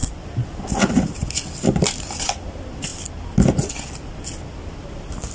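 Rustling and crinkling of Kenyan shilling banknotes and the binder's clear envelope pockets being handled, heard as a scattered series of short, faint rustles and clicks, the loudest about three and a half seconds in.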